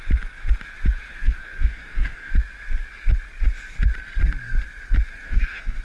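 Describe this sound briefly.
A runner's footfalls on pavement.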